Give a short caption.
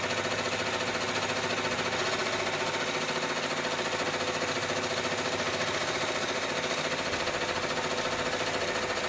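Ricoma embroidery machine stitching at speed, a fast, even needle pulse over a motor hum, steady throughout as it sews the placement outline of a lettering design.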